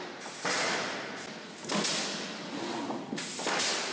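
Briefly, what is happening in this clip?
EPM 1050 pallet nailing machine driving nails into a wooden pallet with its pneumatic nailing heads.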